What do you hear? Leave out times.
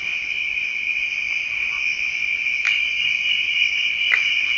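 Steady, high-pitched chorus of night insects.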